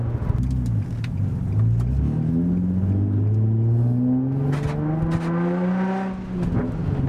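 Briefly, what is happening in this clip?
An Infiniti G35 coupe's 3.5-litre V6 accelerating through the gears, heard from inside the cabin.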